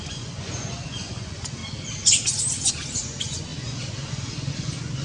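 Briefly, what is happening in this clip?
Birds chirping in short high calls over a steady low background rumble.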